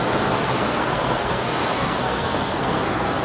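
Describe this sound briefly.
Small ocean waves washing up a sandy beach.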